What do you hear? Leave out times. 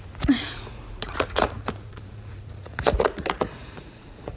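Handling noise from a phone being moved about: irregular clicks, knocks and rubbing against fabric.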